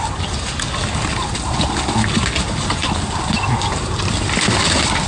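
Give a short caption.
Vultures feeding at a buffalo carcass: scattered sharp pecks and tearing at meat and bone, with a few short calls among the birds.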